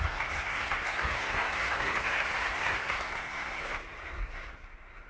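Audience applauding, starting at once and holding steady, then fading over the last second and a half before cutting off.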